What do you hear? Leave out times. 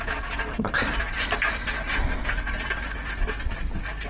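Silicone pastry brush rubbing across a metal baking tray, spreading oil over it in repeated strokes.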